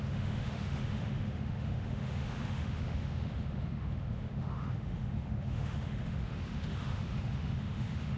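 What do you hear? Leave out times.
Steady low wind rumble on the microphone over the soft wash of small waves lapping a pebbly shore.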